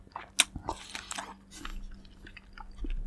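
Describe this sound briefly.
Close-miked biting and chewing of fresh fruit: a series of sharp, wet crunching bites.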